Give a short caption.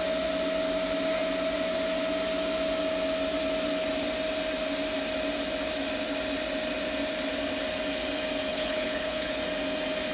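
A steady machine hum: one clear, constant whining tone over lower hum and hiss, unbroken throughout.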